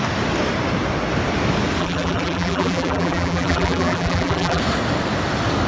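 Ocean surf breaking and washing over the rocks of a breakwater: a steady, even rush of waves.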